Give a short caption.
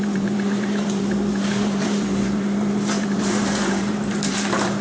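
A steady low hum with a few faint clicks and rustles.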